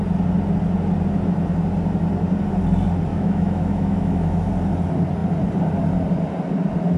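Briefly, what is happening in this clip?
Kaiser S2-4 walking excavator's diesel engine running steadily while its hydraulics lower one of its legs onto a foot pad.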